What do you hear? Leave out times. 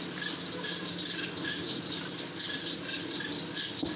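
Evening insect chorus: a steady high trill with quick, regularly repeated chirps.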